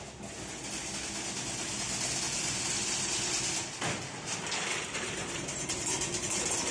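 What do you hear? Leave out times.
Servo-driven chain link fence weaving machine running, spinning 4 mm galvanized wire into 50 mm diamond mesh.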